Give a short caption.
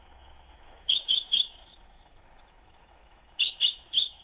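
Female common chaffinch calling.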